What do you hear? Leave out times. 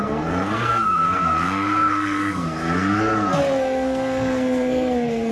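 Stunt motorcycle drifting in tight circles, its engine revving up and down on the throttle while the rear tyre squeals.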